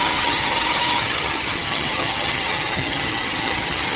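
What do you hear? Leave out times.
Band sawmill blade sawing lengthwise through a large teak log.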